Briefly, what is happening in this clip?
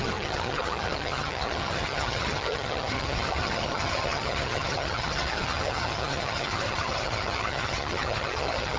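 Shallow gravel creek running steadily over stones, with a few brief splashes as spawning chum salmon thrash in the water.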